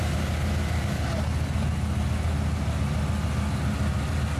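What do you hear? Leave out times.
Engine running at a steady speed, a constant low drone with no change in pitch.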